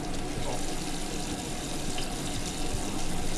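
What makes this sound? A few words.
scrub brush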